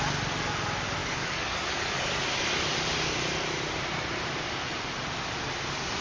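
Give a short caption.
Street traffic noise from motor scooters and cars passing, a steady wash of engines and tyres that swells and fades as they go by. It grows quieter in the latter part.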